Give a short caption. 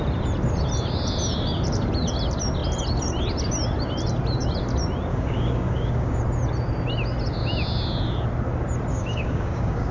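Small birds chirping and singing.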